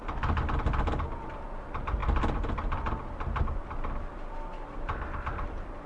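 Irregular bursts of rapid rattling and clicking over a low rumble, coming in three or four clusters.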